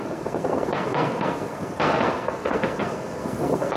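Aerial fireworks shells bursting in quick succession: a string of sharp bangs and crackles over a continuous rumble, the strongest bang about two seconds in.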